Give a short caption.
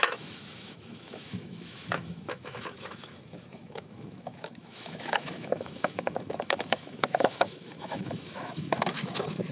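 Camp cooking handling: a stainless steel cup being set down and handled on a metal table, with utensils clinking, tapping and scraping.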